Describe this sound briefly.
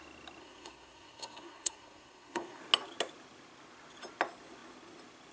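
Steel knife blade and steel ratchet handled and fitted together by hand.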